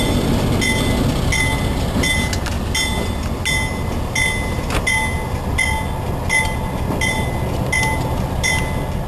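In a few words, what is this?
locomotive bell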